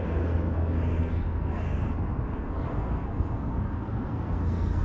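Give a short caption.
Outdoor ambience: a steady low rumble.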